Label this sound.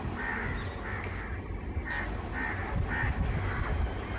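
crow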